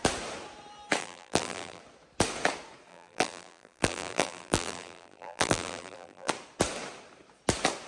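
Diamond Fireworks 'Dragon' 16-shot medium-calibre aerial cake firing: a fast string of sharp bangs from shots launching and shells bursting overhead, nearly two a second, each dying away quickly.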